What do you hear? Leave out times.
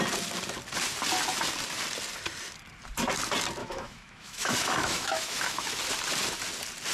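Rummaging through a dumpster: rubbish shifting and scraping, with frequent clinks, clatters and knocks of hard items striking each other.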